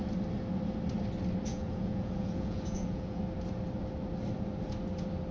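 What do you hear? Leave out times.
Inside the cabin of a diesel local train on the move.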